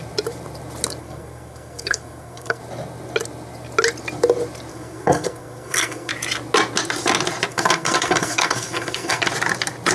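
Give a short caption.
Crunching and rustling of hands moving a canvas plimsoll and dry, charred debris about in a fireplace.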